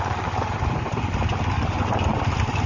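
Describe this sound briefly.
Motorbike engine running steadily while riding, with wind rushing over the microphone.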